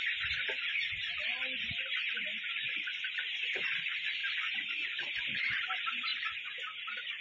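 A large flock of young Misri chickens peeping and chirping together in a dense, steady chorus.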